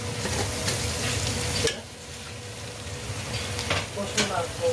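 Garlic and ginger sautéing in hot fat in a pan, sizzling steadily as they are stirred, with a few sharp clicks of the stirring utensil against the pan.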